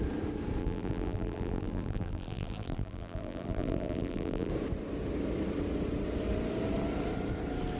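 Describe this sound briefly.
Racing go-kart engine heard from the driver's seat at full throttle, its revs rising and falling through the corners.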